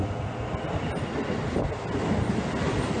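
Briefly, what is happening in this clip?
Seibu Railway 20000 series electric train running into the station alongside the platform, its wheel and track rumble growing louder as it comes near.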